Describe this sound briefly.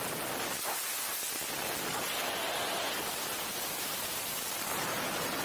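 Loud, steady rush of wind buffeting the camera microphone during wingsuit flight in freefall, swelling and easing now and then.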